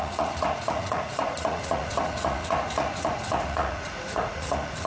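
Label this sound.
knife chopping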